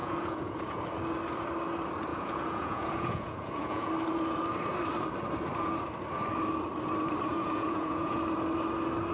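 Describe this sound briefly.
Sur-Ron X electric dirt bike's motor and drivetrain whining as it pulls away from a stop.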